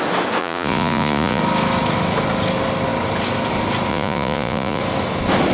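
A small engine running steadily, with a pulsing low rumble and a steady whine. It cuts in suddenly about a second in and gives way about five seconds in to a louder, lower machine noise.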